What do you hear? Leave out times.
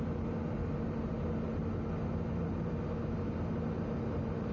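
Jet airliner cabin noise at cruise: a steady roar of engines and airflow with a constant hum.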